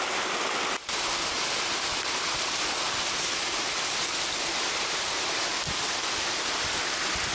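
Steady rush of a large waterfall: an even, constant hiss of falling water, breaking off for an instant about a second in.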